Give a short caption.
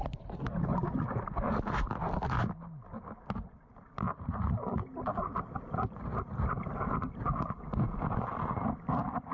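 Heard underwater: muffled rushing creek water with repeated clicks, knocks and scrapes of a metal bar working against bedrock.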